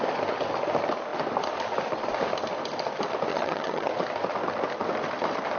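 Automatic marble sorter running flat out at about 14.8 marbles per second: a loud, dense clatter of marbles rattling through its 3D-printed chain feeder and dropping into plastic bins. It cuts off suddenly near the end.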